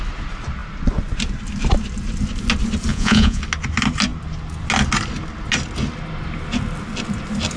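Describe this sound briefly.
Table knife clinking and scraping against a ceramic plate as cooked chicken breast is sliced: irregular clicks and knocks.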